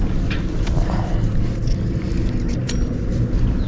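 Boat motor running steadily at low speed, an even hum.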